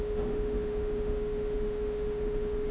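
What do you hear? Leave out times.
A steady, unchanging single-pitched tone, like a hum, over a faint low rumble.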